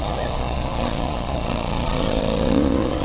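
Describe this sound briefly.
Yamaha YZ450FX dirt bike's four-stroke single-cylinder engine running on a wooded trail.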